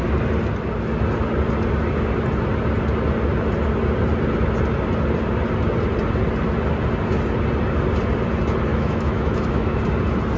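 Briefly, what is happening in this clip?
Airbus A319 airliner cabin noise in cruise.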